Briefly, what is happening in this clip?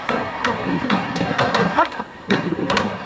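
Hammer blows driving nails into wood framing.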